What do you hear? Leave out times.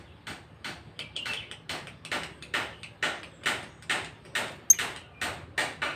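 Lovebird chirping.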